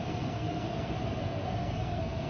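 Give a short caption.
Electric MTR East Rail Line train pulling into the platform and braking to a stop, with a continuous rumble of wheels on rail.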